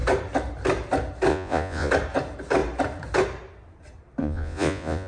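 Record 020C compass plane pushed in quick short strokes along the convex curve of a wooden workpiece, the sole and blade rasping over the wood about twice a second. The strokes pause briefly about three and a half seconds in while the plane is lifted, then start again.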